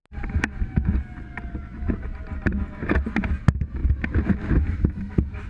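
Inside a fire engine's crew cab: a steady low engine rumble with frequent clattering and knocking of equipment. Over the first few seconds a whine slowly falls in pitch.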